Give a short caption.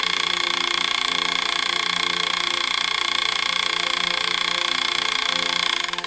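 A machine running steadily with a constant whine and hiss.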